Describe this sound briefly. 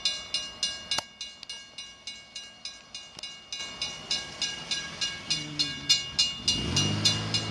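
Grade-crossing warning bell ringing in a fast, even rhythm.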